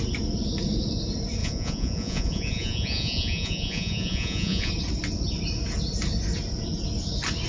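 Steady high-pitched chorus of insects, with a bird giving a quick run of repeated chirps about two and a half to four and a half seconds in. A few light clicks come from the wire cage trap being handled.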